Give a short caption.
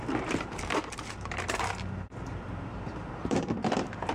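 Things being handled in a plastic storage tote.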